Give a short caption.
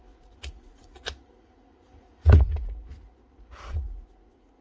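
A power tool and its parts being handled during reassembly on a workbench.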